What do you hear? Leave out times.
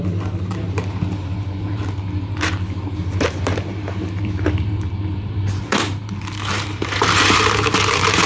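Kittens eating dry kibble from a plastic bowl, with a few sharp clicks, over a steady low hum.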